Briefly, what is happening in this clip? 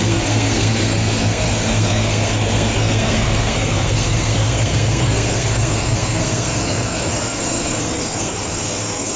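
Aircraft turbine noise on an airport apron: a steady high-pitched whine over a loud hiss.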